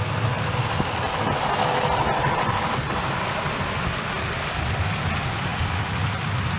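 OO gauge model trains running on the layout's track: a steady rumble of wheels on rail and motor hum with a hiss over it, swelling about two seconds in as a locomotive and its tank wagons pass close by.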